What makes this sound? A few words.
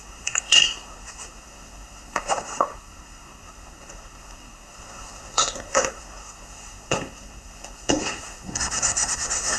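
paintbrush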